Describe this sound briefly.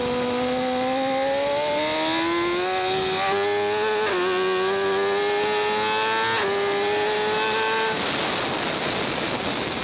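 2014 BMW S1000RR's inline-four engine heard from the bike at speed on a wet track. The revs rise, hold steady, ease back.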